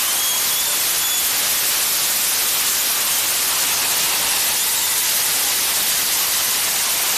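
Loud, steady static-like hiss that covers everything evenly from low to high, with no rise or fall, starting abruptly just before and burying the rink sounds beneath it.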